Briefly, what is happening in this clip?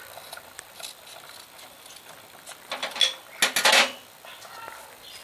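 Scissors snipping open a plastic sachet.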